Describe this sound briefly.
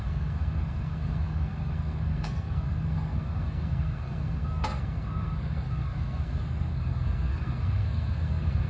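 A tractor engine idling with a steady low hum. A faint repeated high beep comes and goes in short runs, and a few sharp clicks sound over it.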